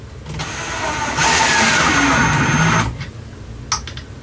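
Ryobi cordless drill driving a screw into a wooden cabinet frame, running for about two and a half seconds from about half a second in and stopping abruptly. A few sharp clicks follow near the end.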